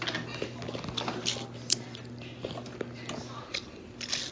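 Scattered light clicks, taps and chewing noises of a toddler eating and handling things at the table, the sharpest click about two seconds in, over a steady low hum.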